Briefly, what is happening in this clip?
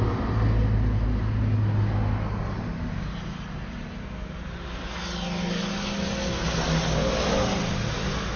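Road vehicle noise.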